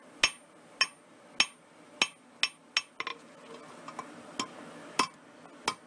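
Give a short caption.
Hand hammer forging a red-hot 10 mm mild-steel chain link on an anvil.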